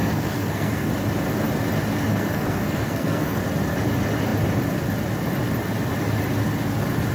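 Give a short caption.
Industrial soft-brush roller potato washing machine running steadily: its motor and turning brush rollers, with water spraying over the potatoes, make a constant, even machine noise.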